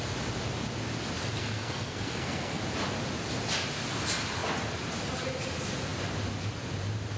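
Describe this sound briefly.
A steady low rumble, uneven in strength, with a few faint knocks scattered through it.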